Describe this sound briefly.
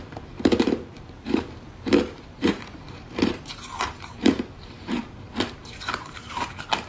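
Matcha-dusted ice being bitten and crunched between the teeth and chewed.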